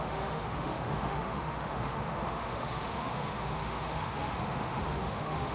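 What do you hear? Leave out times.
MTR Metro-Cammell M-Train carriage running at speed through a tunnel: a steady, loud rumble of wheels on rail heard from inside the car.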